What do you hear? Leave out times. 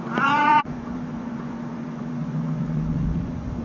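Tennis balls struck by rackets and bouncing on a hard court during a rally: a string of sharp, irregularly spaced pops.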